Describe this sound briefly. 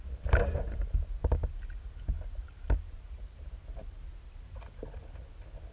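Muffled, low water rumble and gurgling picked up by a submerged camera, with scattered sharp clicks.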